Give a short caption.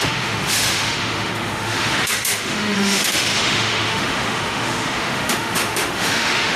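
Rebar rib-peeling and thread rolling machine running, its rolling head turning to peel the ribs and roll a parallel thread onto a rebar end.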